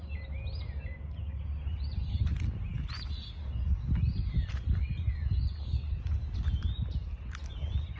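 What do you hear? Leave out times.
Small songbirds chirping over and over, short arched high notes.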